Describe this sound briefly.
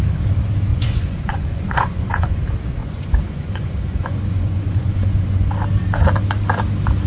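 A puppy eating rice and pork bones from a steel bowl.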